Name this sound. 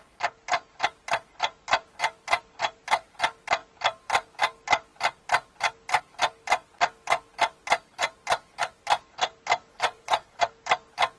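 clock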